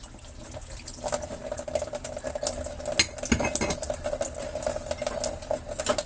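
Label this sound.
water tap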